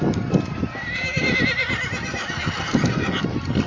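A horse whinnying once, one long quavering call starting about a second in, over the steady walking hoofbeats of a group of horses on a dirt track.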